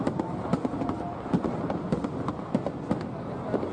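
Aerial fireworks bursting in quick succession: a dense run of sharp bangs and crackles over a continuous low rumble.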